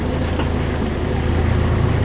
都蘭村, Donghe Township - Frogs and Dogs
Thunder, Frogs sound, Dogs barking, Mountain road at night
Zoom H2n MS+XY
Taitung County, Taiwan, 6 September 2014